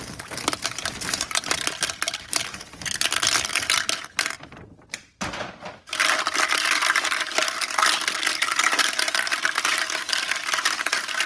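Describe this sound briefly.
Toilet flushing, a long loud rush of water through the bowl, with hollow plastic eggs clattering against each other and the porcelain.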